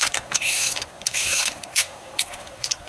Peeling a vegetable with a vegetable peeler